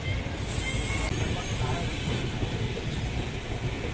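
Steady rumble of a moving passenger train, its wheels and coaches running on the track, heard from on board, with faint voices mixed in.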